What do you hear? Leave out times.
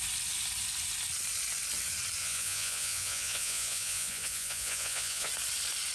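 Bone-in lamb chops sizzling in a hot carbon-steel frying pan on a pellet stove.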